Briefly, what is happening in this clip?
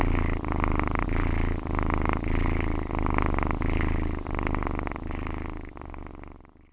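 A long-haired cat purring steadily, with a rhythmic low throb.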